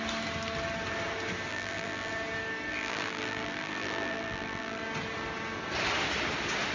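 Fully automatic horizontal hydraulic baler for waste paper running: a steady mechanical hum with several held tones from its hydraulic power unit. A rushing swell of noise comes about two and a half seconds in, and a louder one about five and a half seconds in.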